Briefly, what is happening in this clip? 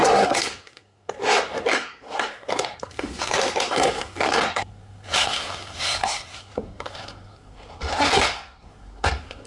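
A high-heeled shoe crushing things on a tile floor. Thin plastic cups crack and crumple.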